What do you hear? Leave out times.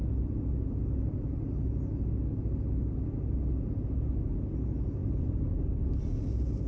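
Steady low rumble heard inside the cabin of a car standing still at a traffic light, its engine idling.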